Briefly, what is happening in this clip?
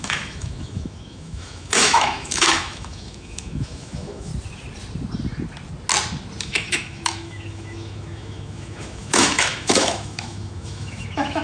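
A longsword blade slashing through plastic water bottles on a wooden cutting stand, giving a series of sharp cracks and smacks, mostly in quick pairs.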